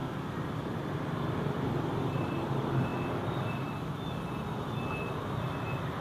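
Steady city street traffic: motorbike and car engines running past in a continuous hum. A faint high beeping repeats about twice a second through the middle.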